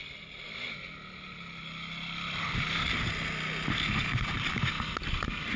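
Quad bike (ATV) engine approaching and growing steadily louder. From about three and a half seconds in it runs close by, broken by a series of sharp cracks and knocks.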